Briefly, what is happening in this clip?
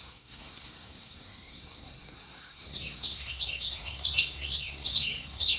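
Birds chirping in many short, quick calls over a steady high-pitched insect drone.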